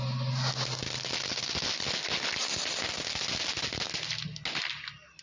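Small paper-wrapped firecrackers, set off by a burning row of matches, go off in a fast crackle of many small pops and cracks for about four seconds, with one louder bang near the end before they stop.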